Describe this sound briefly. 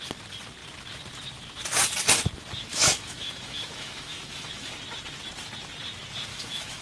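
Steady rain pattering.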